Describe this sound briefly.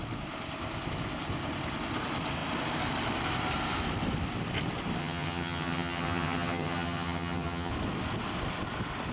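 John Deere 6930 tractor's six-cylinder diesel engine working under load while pulling a reversible plough through the ground.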